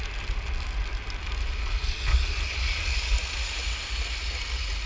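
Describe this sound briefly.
Electric drift trike being ridden on asphalt: a steady crackling rattle of its rear-wheel sleeves rolling on the road, with heavy wind buffeting on the microphone.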